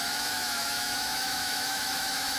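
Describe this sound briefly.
FPV drone's electric motors and propellers whining steadily, picked up close by the onboard action camera, the pitch wavering slightly with the throttle.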